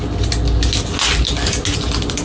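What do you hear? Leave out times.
Plastic wrapping being picked at and torn off a new roll of duct tape: irregular crackles and clicks in short clusters.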